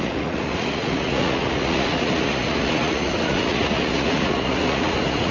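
Steady running noise of a New York City subway car in motion, heard from inside the car.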